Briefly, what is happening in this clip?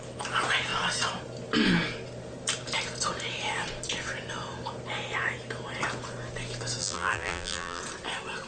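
Bubble gum chewed close to the microphone: a run of wet clicking and smacking mouth sounds.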